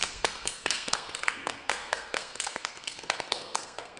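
A small group clapping their hands in a short round of applause, thinning out near the end.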